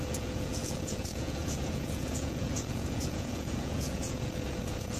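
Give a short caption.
Steady road and engine noise of a car driving at speed: a low rumble with a faint constant hum.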